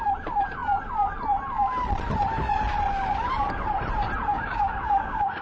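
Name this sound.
police siren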